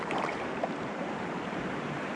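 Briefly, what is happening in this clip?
Swollen, fast trout river rushing over rocks.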